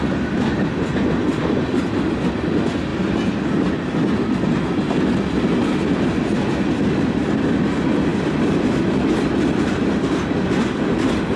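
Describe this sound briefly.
Freight cars of a CSX manifest train rolling past close by: a steady, loud rumble of steel wheels on the rails, with faint repeated clicks.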